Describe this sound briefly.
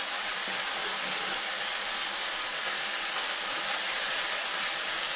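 Ground beef and tomato sofrito sizzling in a non-stick frying pan, stirred with a silicone spatula.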